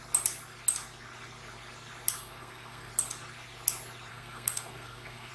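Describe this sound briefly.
Computer mouse clicking.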